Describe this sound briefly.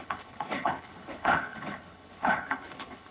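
Phillips screwdriver turning a machine screw into a nut held with pliers against a steel bed-frame bracket and adapter plate.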